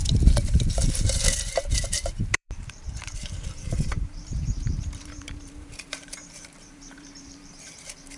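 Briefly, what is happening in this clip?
Hands rustling and scraping as they pack leaves into a clay pot, with light clicks against the pot rim.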